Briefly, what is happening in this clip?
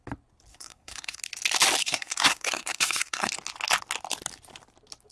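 Wrapper of a hockey card pack being torn open and crinkled.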